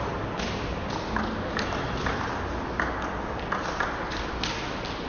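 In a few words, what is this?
table tennis ball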